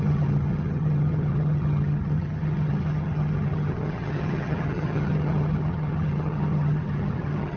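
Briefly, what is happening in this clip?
A road vehicle's engine running hard at speed.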